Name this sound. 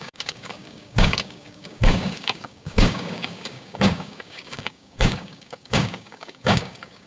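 machete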